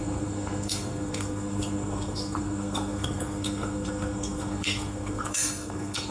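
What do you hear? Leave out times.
Wooden chopsticks clicking and scraping against a metal rice bowl.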